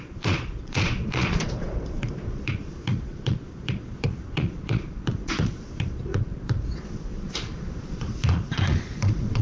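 Wooden potato masher tapping against a clay sculpture of a horse: a steady series of short, light knocks, about two to three a second, louder at first, with a few heavier knocks near the end.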